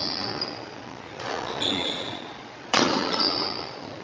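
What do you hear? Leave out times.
Badminton doubles rally.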